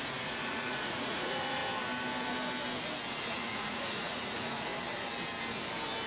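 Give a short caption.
Metal being cut through a steel sign panel.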